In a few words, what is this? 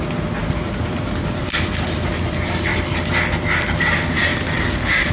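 puppy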